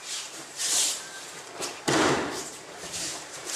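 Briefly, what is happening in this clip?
A person being thrown in aikido lands on the mat in a breakfall.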